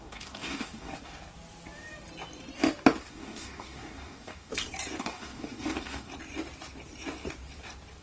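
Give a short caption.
Close-miked chewing of crunchy nugget ice: a continuous run of crisp crunches and cracks.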